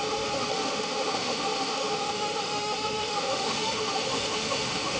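Vessel 220USB P1 electric screwdriver driving a 7/32-inch drill bit into plywood, its small motor and gearbox running steadily without stopping.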